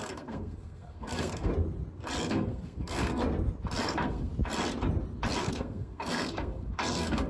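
Ratchet wrench clicking in repeated strokes, about one a second, as it backs out a door hinge bolt with a nut welded onto it; the seized bolt has just broken free.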